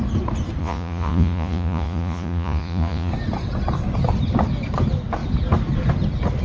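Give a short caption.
A carriage horse's hooves clip-clopping in a steady rhythm on paved ground as it pulls an open carriage.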